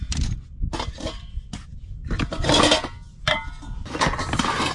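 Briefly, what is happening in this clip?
Things being handled and set down: a run of irregular knocks and clatters, some with a short ring, over a steady low rumble.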